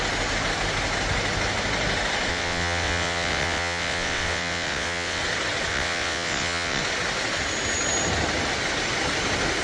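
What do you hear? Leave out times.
Northern diesel multiple unit running past along the platform.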